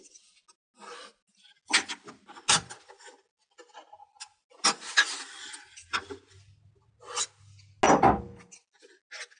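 Handling sounds of a folding metal marking multi-tool on a wooden board: scattered sharp clicks and knocks as its arms are swung and set down, a short scrape about five seconds in, and the loudest knock about eight seconds in.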